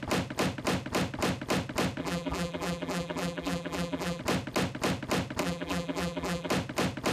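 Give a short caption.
Body tumbling down stairs.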